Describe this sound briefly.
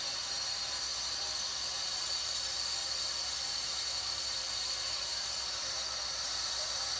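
Idling Frisco 1630, a 2-10-0 Decapod steam locomotive, standing still: a continuous hiss of steam with a steady high-pitched whine over it.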